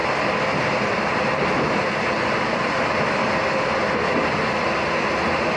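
Diesel railcar running through a tunnel: a steady rumble of wheels on rail and engine, with a couple of faint clicks from rail joints.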